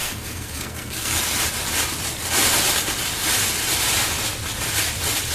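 Bubble wrap and plastic packaging being handled and pushed aside, a steady rustling noise that swells in the middle.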